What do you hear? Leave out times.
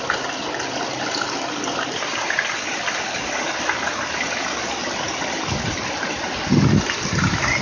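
Steady downpour of tropical-storm rain with gusting wind.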